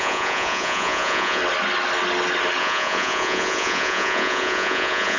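Combination belt and disc sander running steadily, its disc sanding the end of a white board pressed against it: a motor hum under a rushing abrasive noise.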